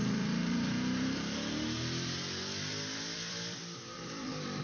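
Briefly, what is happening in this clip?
Twin-turbocharged 5.0 L Coyote V8 of a 2016 Mustang GT under full throttle on a chassis dyno.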